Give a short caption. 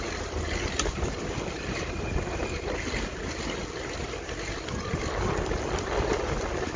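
Riding noise from a bicycle on a paved path: wind rushing over the microphone and a steady low rumble from the ride.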